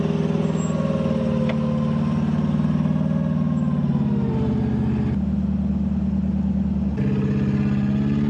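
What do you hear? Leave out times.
Off-road 4x4's engine running steadily under load, its pitch slowly drifting up and down.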